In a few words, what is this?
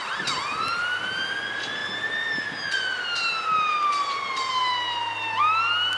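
siren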